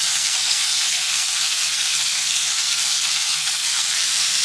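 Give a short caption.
Pork-wrapped vegetable rolls sizzling in oil in a frying pan.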